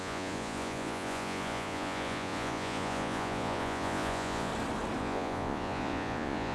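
Canal tour boat passing close underneath: a low steady engine hum and the wash of water over a background of city noise, growing slightly louder as the boat comes near.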